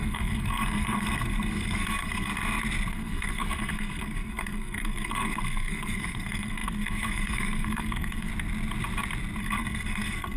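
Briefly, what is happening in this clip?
Steady rushing wind noise from a hang glider in flight, buffeting a microphone mounted on the glider.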